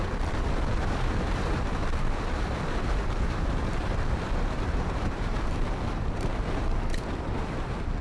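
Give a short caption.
Wind buffeting the microphone of a moving Vespa GTS scooter, with the scooter's engine running steadily underneath.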